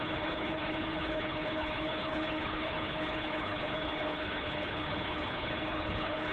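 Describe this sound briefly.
Heli-Max 1Si quadcopter's motors and propellers buzzing steadily in flight, a loud hum with a clear pitch that wavers only slightly, heard close up through the quad's own onboard camera.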